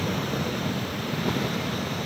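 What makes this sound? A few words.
landslide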